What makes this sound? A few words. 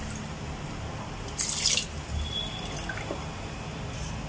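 pouring water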